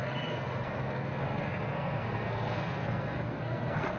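Steady low drone of a moving golf cart's motor with rolling and wind noise, and a brief click about four seconds in.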